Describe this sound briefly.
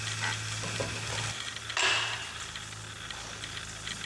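Workshop handling noise.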